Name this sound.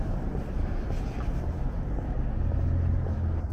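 car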